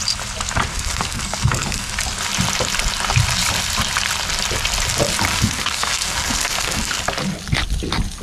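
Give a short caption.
Crumbed flathead fillets sizzling as they shallow-fry in hot oil in a frying pan, with occasional clicks of metal tongs turning them.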